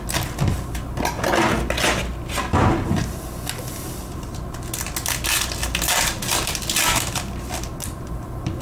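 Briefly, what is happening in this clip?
Foil-wrapped Donruss Optic basketball card packs crinkling and rustling as they are pulled from the box and torn open, with cards handled and tapped onto the table: an irregular string of sharp crackles and clicks.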